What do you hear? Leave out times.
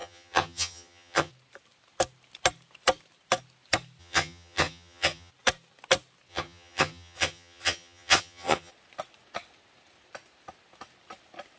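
Hand saw cutting through bamboo stakes in two short bursts of quick back-and-forth strokes.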